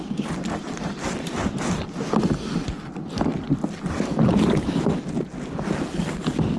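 Handling noise from hands working fishing line and a metal snap clip: rustling of cloth and line broken by a few sharp clicks and knocks, the loudest about two seconds in and another near the end.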